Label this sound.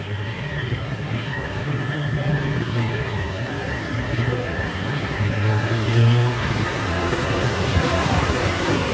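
hair clipper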